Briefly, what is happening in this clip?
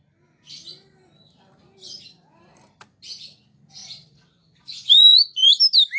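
Oriental magpie-robin (kacer) singing: loud whistled phrases of notes that slide up and down.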